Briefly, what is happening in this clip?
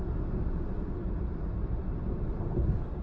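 A car driving at road speed, heard from inside the car: a steady low rumble of tyres and engine, with a few light bumps.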